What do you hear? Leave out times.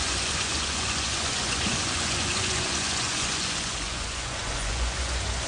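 Water of a pondless waterfall splashing and running over rocks in a steady rush.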